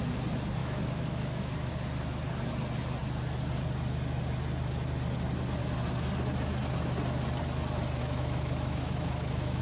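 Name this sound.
car engine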